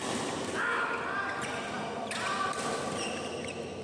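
Badminton doubles rally: a few sharp racket strikes on the shuttlecock, mixed with shoes squeaking on the court mat as the players move.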